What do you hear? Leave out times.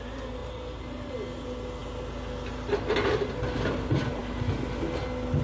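Log truck's knuckle-boom loader crane unloading logs: the truck engine drives the hydraulics, running steadily with its pitch rising and falling as the crane moves.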